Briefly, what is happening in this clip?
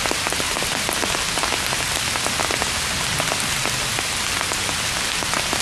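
Rain falling: a faint, steady hiss with many small drops ticking at irregular intervals.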